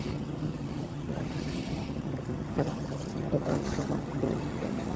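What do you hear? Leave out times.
Wind buffeting the microphone and choppy sea washing against a small inflatable boat, an uneven rushing roar with a few short, sharp clicks.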